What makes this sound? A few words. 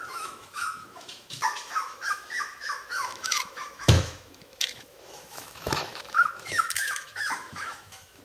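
puppy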